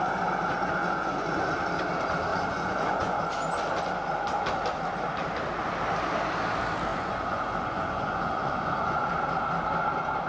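W-class tram running past on street track, with a few clicks from the wheels. About six seconds in, a car passes close with a swelling and fading rush of tyre noise.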